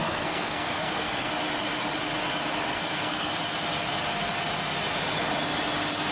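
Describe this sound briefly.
LZ-1500 open dual-shaft mixer running on test, its anchor agitator and high-speed disperser motors giving a steady, loud machine noise with several high whining tones. The whines change pitch abruptly a few times.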